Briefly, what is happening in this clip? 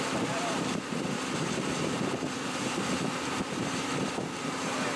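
John Deere 2030 tractor engine running at a steady pace while towing a trailer, with wind buffeting the microphone. Voices ride on top.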